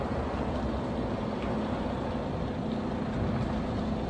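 MAN concrete mixer truck's diesel engine running steadily as the truck moves slowly.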